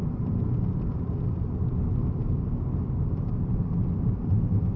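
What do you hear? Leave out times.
Steady low rumble of tyre and engine noise heard inside a Mitsubishi Colt's cabin while it drives at a steady pace.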